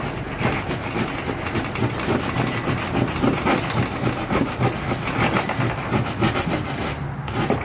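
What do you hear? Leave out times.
Rough stone rubbed in quick, short scraping strokes along the flesh side of a bush-tanned wallaby skin's tail, scraping off dried sinew and softening the hide.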